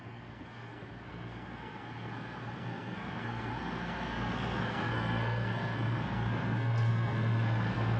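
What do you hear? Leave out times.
Virgin Trains Class 221 Super Voyager diesel-electric multiple unit running through the station as an empty-stock move, its underfloor diesel engines droning.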